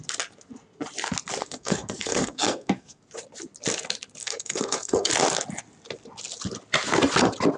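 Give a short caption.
Packaging of a sealed trading-card box being torn and crinkled open by hand, in a run of irregular ripping and rustling with a couple of short pauses.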